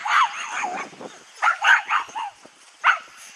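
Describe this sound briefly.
Canines yelping and whining.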